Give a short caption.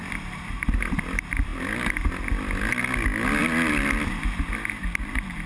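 Suzuki RM-Z250 four-stroke single-cylinder motocross engine running under the rider's throttle, its revs rising and falling again and again, with several brief easings off the throttle.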